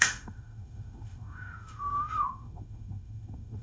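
A sharp click just after the start, then a short whistled note about two seconds in, held at one pitch for under a second and dipping at the end, over a low steady hum.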